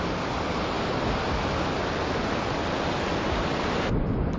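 Small ocean waves breaking and washing up the sand around the microphone: a steady rushing surf. About four seconds in it changes abruptly to a duller, muffled rush.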